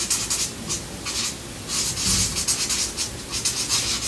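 Handwriting: a series of short, scratchy pen strokes on a writing surface, coming several times a second at an irregular pace.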